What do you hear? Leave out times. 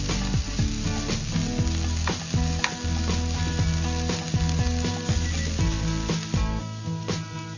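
Diced onions sizzling in an oiled non-stick frying pan while a wooden spatula stirs and scrapes them across the pan, being sautéed until browned.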